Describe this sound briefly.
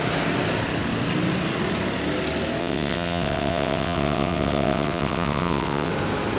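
Street traffic: vehicle engines running steadily as a motorcycle rides past.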